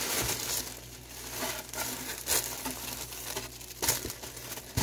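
Tissue paper rustling and crinkling as items are dug out of a gift box, with two sharper crackles about four and five seconds in.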